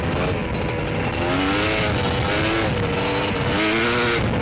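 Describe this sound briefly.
GR7 250 two-stroke enduro motorcycle engine, heard from on board, revving up and falling back again and again as the rider rolls the throttle and shifts along a dirt track. The bike is being ridden gently while it is run in.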